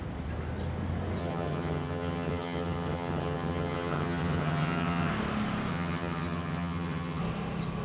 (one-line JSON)
{"title": "Zhongzheng Rd., Fenglin Township - Birdsong sound", "date": "2014-08-28 13:16:00", "description": "Birdsong sound, Sitting beside the road, Quiet little town, Traffic Sound, Very hot weather\nZoom H2n MS+XY", "latitude": "23.75", "longitude": "121.45", "altitude": "110", "timezone": "Asia/Taipei"}